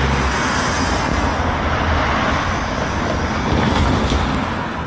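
Street traffic noise from a car running by on the road, easing off near the end, with two short knocks about three and a half seconds in.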